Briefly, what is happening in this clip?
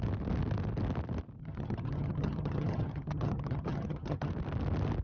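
Strong, gusty thunderstorm wind buffeting the microphone: a loud, deep rumble broken by rapid crackling buffets.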